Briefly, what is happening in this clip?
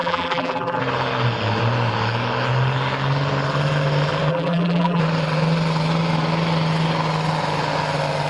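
Ford 9600 Pro Farm pulling tractor's turbocharged diesel engine running hard under load as it pulls a sled.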